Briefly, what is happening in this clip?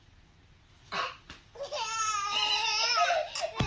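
A baby laughing.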